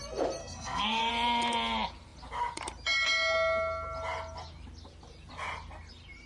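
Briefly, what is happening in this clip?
Farm animal calls, a rooster crowing, goats bleating and hens clucking, as a string of separate calls one after another over a steady low hum.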